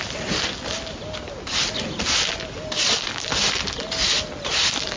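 Broom sweeping a bare dirt-and-gravel yard in repeated brisk scraping strokes.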